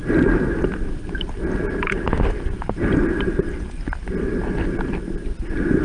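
Muffled underwater water noise heard through a submerged camera: low sloshing that surges and fades about once a second, with a few sharp clicks about two to three seconds in.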